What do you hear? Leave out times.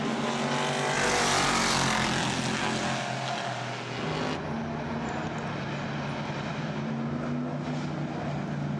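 Race car engines at speed, cars passing with their pitch rising and falling.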